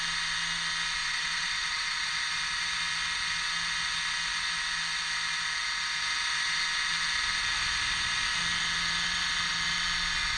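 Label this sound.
RC helicopter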